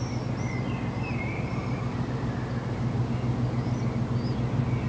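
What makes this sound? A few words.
ambience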